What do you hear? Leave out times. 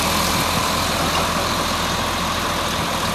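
John Deere 4640 tractor's six-cylinder diesel engine running steadily at a constant speed.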